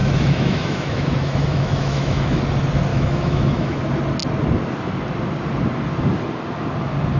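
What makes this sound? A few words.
tiller engine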